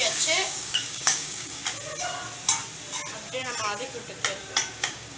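Metal spatula stirring potato masala in a metal kadai, clacking and scraping against the pan several times over a steady sizzle of the hot, watery masala.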